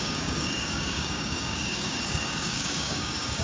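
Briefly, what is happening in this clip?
Steady jet turbine whine over a low rumble, with several high steady tones. A faint beeping repeats at two alternating pitches.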